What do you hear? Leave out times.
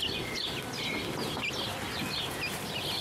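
Five-week-old bantam Wyandotte chicks peeping: a dense, steady scatter of short high cheeps from several birds, often overlapping.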